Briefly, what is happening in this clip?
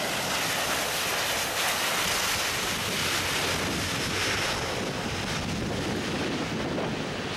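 Bombardier Dash 8 Q400 turboprop rolling out on the runway after touchdown.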